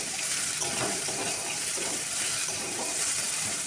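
Chickpeas frying in oil in a metal wok, sizzling steadily while a metal spatula stirs and scrapes them. The spatula clicks sharply against the pan twice, near the start and about a second in.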